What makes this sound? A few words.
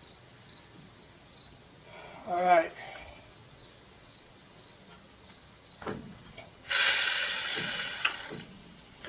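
chainsaw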